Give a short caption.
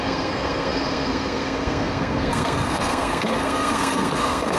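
ÖBB Railjet train rolling slowly over station points: a steady hum.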